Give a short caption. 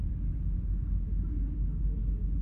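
Steady low drone of a ferry's engines and hull, heard on board while the ship is under way.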